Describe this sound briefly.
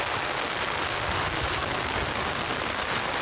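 Steady rain falling, an even hiss, with a low rumble at times.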